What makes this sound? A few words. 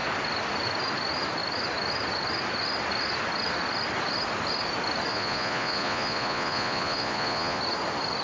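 cricket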